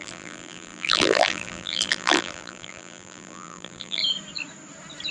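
Small splashes at the water surface as a fish hooked on a bamboo pole line struggles: a short cluster about a second in and a sharper single splash soon after. Faint bird chirps follow.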